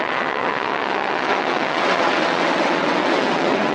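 Three SEPECAT Jaguar strike jets flying past in formation: the loud, steady jet noise of their Adour turbofan engines, loudest about a second in.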